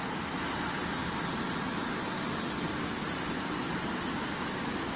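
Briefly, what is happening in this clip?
Steady mechanical drone with a few low humming tones, unchanging in level throughout.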